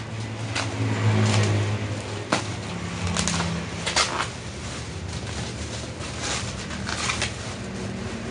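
Bubble wrap crinkling and rustling as hands pull and peel it off a boxed item, with sharp crackles at irregular moments, over a low steady hum.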